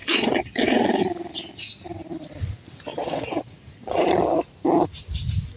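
Dogs growling in play as a puppy wrestles with a larger dog: several short growly bursts, with a lower rumble near the end.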